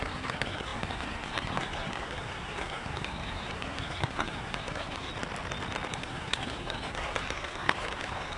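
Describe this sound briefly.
Steady rain pattering on a tarp, with many single drops ticking through the hiss.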